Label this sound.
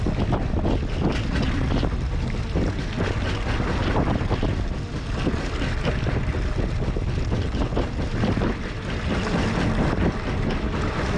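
boat engine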